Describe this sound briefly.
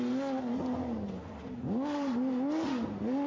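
A Porsche 911 rally car's flat-six engine at full effort. Its pitch sags as the driver lifts off.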